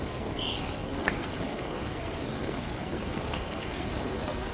Imowzod, Koto island - In the woods
Birds singing, In the woods, Wind
Zoom H2n MS +XY